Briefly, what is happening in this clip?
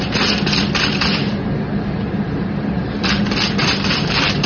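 Tint brush dabbing and stroking hair colour onto strands laid on aluminium foil.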